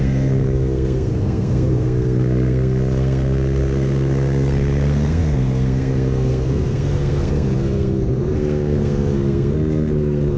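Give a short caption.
Motorcycle engine under way, its pitch sinking slowly as the bike slows on the engine and climbing again as it accelerates, with several abrupt pitch jumps at gear changes. Wind rushes over the microphone throughout.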